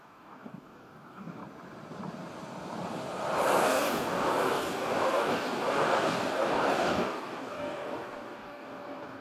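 A passenger train passing the level crossing at speed. It grows louder as it nears, then runs loudest for about four seconds with a clatter of wheels on the rails that surges four or five times, and fades away after it has passed.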